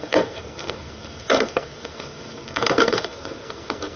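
Perforated cardboard door of an advent calendar box being pressed in and torn open: a few sharp snaps, then a short run of crackling about three seconds in.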